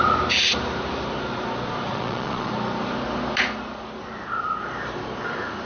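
A few short squeaky calls from an animal, each a fraction of a second, over a faint steady background hum, with a brief loud hiss just under half a second in and one sharp click a little past halfway.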